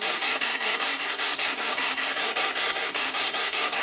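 A steady, rhythmic rasping noise pulsing about six or seven times a second, which starts and stops abruptly.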